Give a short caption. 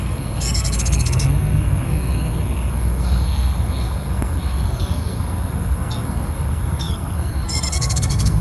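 Common tailorbird calling.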